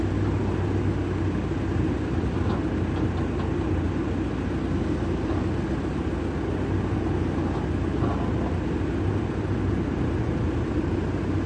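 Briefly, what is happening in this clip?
A heavy diesel engine running steadily at an even pitch, with a low hum.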